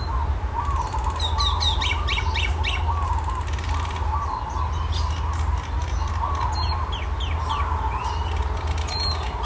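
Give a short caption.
Birds chirping.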